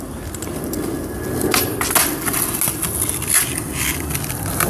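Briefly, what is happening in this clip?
Skateboard wheels rolling along a concrete sidewalk with a dog riding the board: a steady rolling rumble scattered with sharp clicks and knocks.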